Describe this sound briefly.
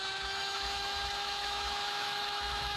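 Electric angle grinder with a cutting disc switched on, spinning up to a steady whine and grinding into a stainless steel rod to cut the barb of a homemade fishing hook; the pitch sags a little a few times under load.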